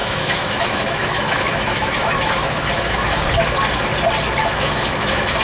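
Sodium hydroxide (lye) granules streaming from a plastic bottle into a glass measuring cup: a steady trickling hiss with faint scattered ticks as the granules land.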